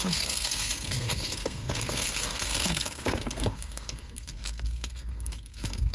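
Aluminium foil wrapping and a paper takeaway bag crinkling as a foil-wrapped wrap is handled and unwrapped, an irregular run of sharp crackles, thinning out in the second half.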